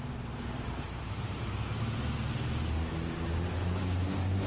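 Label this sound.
car engine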